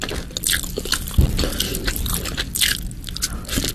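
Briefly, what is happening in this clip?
Close-miked eating sounds: crunching, biting and chewing, with many irregular sharp clicks and mouth noises. The meal is spicy beef ribs, stir-fried water spinach and raw petai beans with rice.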